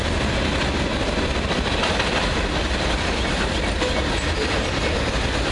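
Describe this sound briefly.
Freight cars of a long train rolling steadily across a rail overpass: a continuous rumble of steel wheels on the rails.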